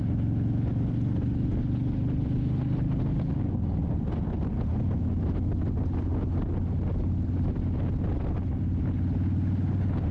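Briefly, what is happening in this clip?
Motorcycle engine running at a steady cruise, heard from the rider's seat, with wind rushing over the microphone.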